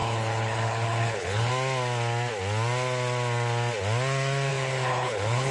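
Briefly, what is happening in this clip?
Two-stroke chainsaw at full throttle cutting through the trunk of a standing tree.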